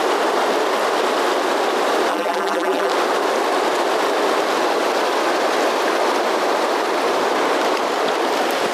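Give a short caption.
A fast, rocky mountain river rushing over boulders through whitewater pocketwater rapids: a loud, steady rush of water close at hand.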